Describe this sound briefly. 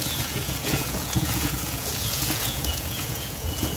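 Wooden spatula scraping and stirring rice around a steel wok over a low sizzle of frying rice, breaking up the clumps.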